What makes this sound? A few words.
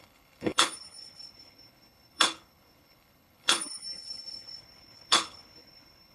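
metronome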